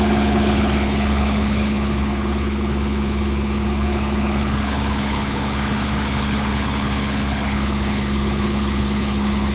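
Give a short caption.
The 1989 Mazda 323's four-cylinder engine idling steadily.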